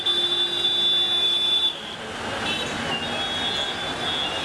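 Busy road traffic noise with a long horn blast of about two seconds that starts and stops abruptly at the start, and fainter horn toots again in the second half.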